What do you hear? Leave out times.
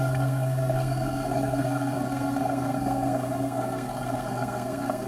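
Bench grinder running with an emery wheel, while a steel twist drill bit is touched to the wheel in several short grinding passes to sharpen its cutting edges.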